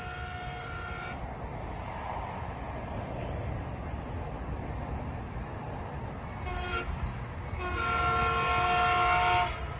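Metrolink train's multi-chime air horn sounding as the train approaches. A held blast ends about a second in, then a short blast comes near the seven-second mark and a longer, louder one follows, over a steady low rumble.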